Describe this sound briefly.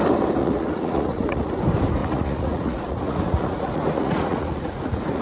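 Snowboard sliding and carving over packed snow, a continuous scraping hiss that swells and eases with the turns, mixed with wind buffeting the microphone.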